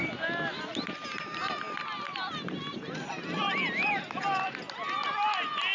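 Several distant voices calling and shouting across an outdoor soccer field, overlapping, with a few sharp clicks a little after half a second in.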